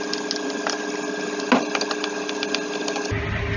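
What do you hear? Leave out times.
Scattered small clicks and ticks of a hand screwdriver turning screws and of hard plastic pieces being handled.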